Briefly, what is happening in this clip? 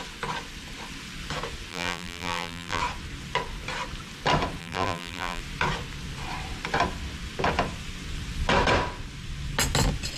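Hot honey-lemon butter sauce sizzling softly in a skillet just after the burner is turned off, while a slotted spatula stirs and scrapes through it with repeated taps against the pan.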